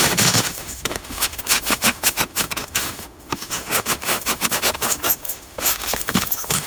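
Thin shelf ice at a pond's edge cracking and breaking up under a puppy's pouncing paws: irregular runs of sharp crackles and clinks, loudest at the start and again near the end. The ice has an air space beneath it, so it gives way easily.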